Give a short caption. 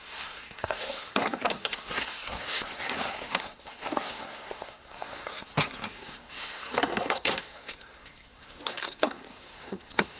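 Camping gear being handled on a folding table: bag rustling, clicks and metallic clattering as a camp stove burner is fitted to its gas canister and metal cooking pots are set out.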